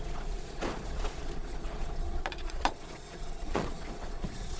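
Outboard motor running on a small aluminium boat under way, with a steady rumble of wind and water and a few short sharp knocks.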